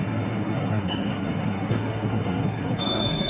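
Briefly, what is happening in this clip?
Menumaster commercial microwave oven running with a steady hum, with a few faint ticks.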